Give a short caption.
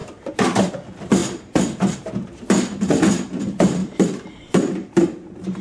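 Jumbo plastic sport-stacking cups clattering as they are rapidly stacked into pyramids and swept back down.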